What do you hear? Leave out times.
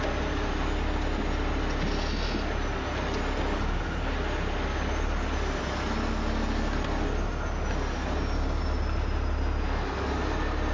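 Heavy diesel engine running at a steady speed under work load, with a faint high whine wavering above it.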